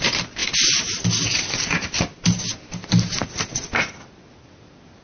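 Paper and thin card leaflets being handled, rustling and sliding against each other with a few sharp taps. The rustling stops about four seconds in.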